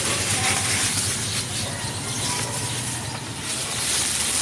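Steady outdoor background noise: a low hum under an even hiss, with no distinct event.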